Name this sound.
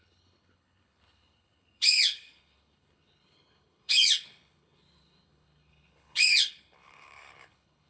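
parakeet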